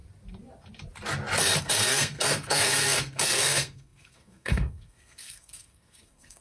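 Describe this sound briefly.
Handling noises from an angle grinder and hand tools on a metal workbench: scattered clicks, knocks and clatter.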